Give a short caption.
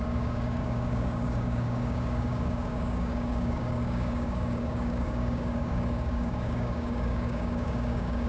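Bizon combine harvester's diesel engine and threshing machinery running steadily under load while harvesting wheat, a constant drone with a steady hum.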